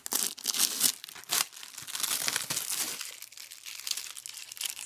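Clear plastic packing tape being peeled off a styrofoam shipping cooler and crumpled by hand: irregular crinkling and tearing, busiest in the first three seconds and sparser after.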